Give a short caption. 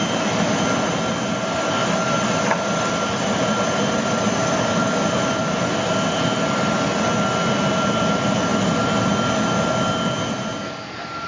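Aircraft turbine running steadily: a rushing noise with a constant high whine.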